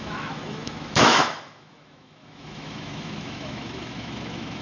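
A single shot from a long-barrelled 9 mm revolver: one sharp, loud crack a little over a second in.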